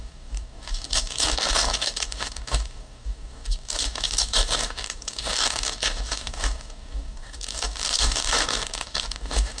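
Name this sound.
foil wrapper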